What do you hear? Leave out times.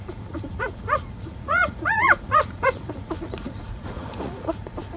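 Five-day-old Labrador retriever puppies squeaking while they nurse.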